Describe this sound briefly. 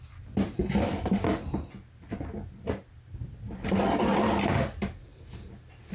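Handling noise: clicks and rustling of CDs in plastic jewel cases being moved about, in four short bouts.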